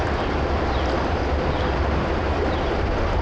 Sound effects > Natural elements and explosions
250710 20h09 Esperaza River Pacerelle Upstream MKE600
Subject : Recording the river from the most eastern pedestrian bridge in Esperaza, facing upstream. Sennheiser MKE600 with stock windcover P48, no filter. Weather : Processing : Trimmed in Audacity.
11260, 2025, Aude, Esperaza, FR-AV2, Hypercardioid, Juillet, July, MKE-600, MKE600, river, Sennheiser, Shotgun-mic, Shotgun-microphone, Single-mic-mono, Tascam, upstream, water